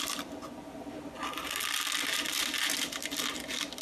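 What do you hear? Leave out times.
Clear cup pressing mounds of shredded kunafa dough flat on parchment paper.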